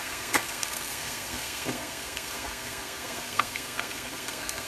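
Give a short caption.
Marinated chicken pieces sizzling quietly in hot oil in a pot, with a handful of sharp pops and clicks at uneven intervals.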